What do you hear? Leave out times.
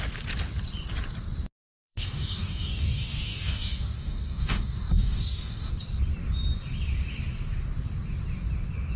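Swamp ambience: insects droning steadily in a high band that swells and fades, over a low rumble.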